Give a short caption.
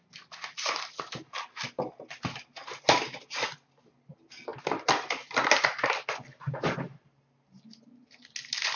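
Hands handling trading cards and a foil card-pack wrapper: irregular crinkling, rustling and card clicks.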